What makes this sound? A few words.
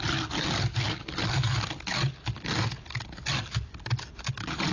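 ice scraper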